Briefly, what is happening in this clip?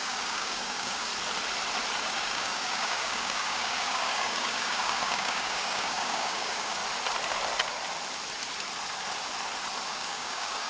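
Steady hiss of steam from a 7½-inch-gauge live-steam locomotive as it runs along the track.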